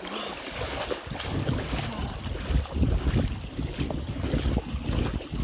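Shallow river water splashing and sloshing as a person wades and runs through it, with a low wind rumble buffeting the microphone from about half a second in.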